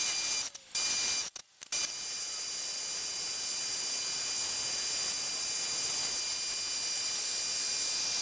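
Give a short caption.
Wood lathe running with the workpiece spinning free and nothing cutting: a steady hiss with a thin high whine. It is cut off abruptly a few times.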